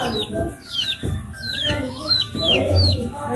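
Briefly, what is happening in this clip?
Chickens calling.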